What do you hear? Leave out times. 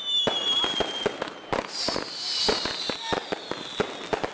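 Many consumer fireworks going off at once: a dense, continuous crackle of firecrackers and sharp pops and bangs.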